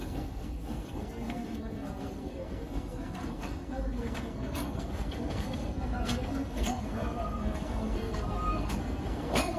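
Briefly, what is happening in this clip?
Steam locomotive No. 504 sounds two short blasts on its steam whistle, the signal to move forward.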